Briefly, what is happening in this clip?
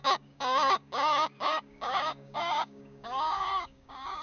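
Hen cackling: one long squawk.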